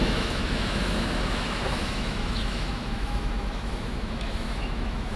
高雄車站, Sanmin Dist., Kaohsiung City - Construction sound
Outside the station, Construction sound, Traffic sound
Sanmin District, Kaohsiung City, Taiwan, 22 November 2016, 15:41